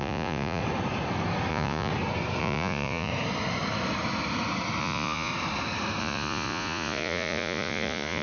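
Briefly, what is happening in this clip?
Propane gas burner of a raku kiln running with a steady rushing noise.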